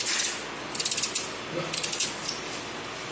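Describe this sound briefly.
Small kitchen knife cutting through crisp raw onion slices held in the hand.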